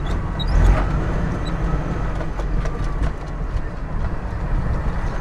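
Freightliner Classic semi truck's diesel engine running under way, heard from inside the cab as a steady low rumble with road noise, a faint whine and a few light rattles, one stronger clunk about half a second in.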